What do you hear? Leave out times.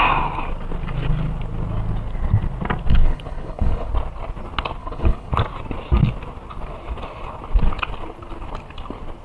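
Eating by hand from a steel plate: scattered small clicks and scrapes of fingers and rings on the metal plate, with chewing.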